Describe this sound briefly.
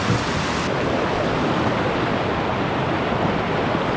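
River water rushing steadily over rocks.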